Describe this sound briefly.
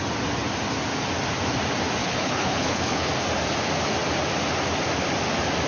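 Heavy rain pouring down in a loud, steady rush, with water spilling off a roof edge.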